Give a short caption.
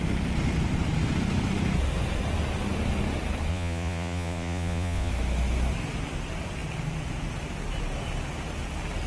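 Small motorcycle and auto-rickshaw engines running as they wade through flood water on a street, under a steady hiss of water and spray.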